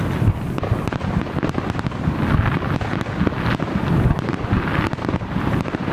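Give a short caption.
Aerial fireworks.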